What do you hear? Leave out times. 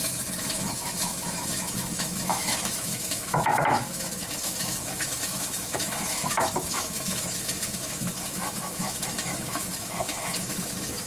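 Knife peeling and slicing an avocado on a wooden cutting board.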